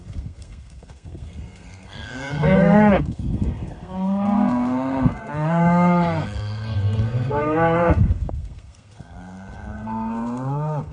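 Heifers mooing: a run of long, drawn-out moos, some overlapping, then after a short pause one more near the end.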